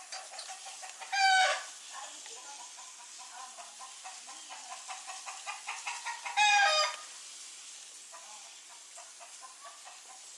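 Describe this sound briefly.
Animal calls: two runs of short pitched notes that quicken and each end in a loud, drawn-out call, a pattern like a hen's cackle.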